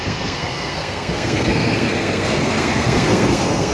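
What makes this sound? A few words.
jet airliner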